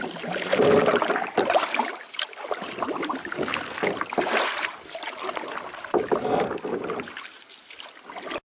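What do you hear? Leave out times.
Canoe paddle strokes through calm lake water.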